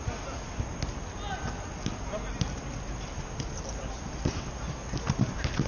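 Football players running on artificial turf, their footsteps coming closer and louder over the last second and a half, over faint distant shouts from across the pitch.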